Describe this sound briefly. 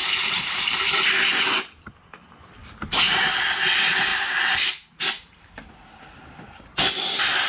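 Pressurised spray hissing in repeated bursts as a differential housing is blasted clean, with brake cleaner and compressed air. There is one short burst.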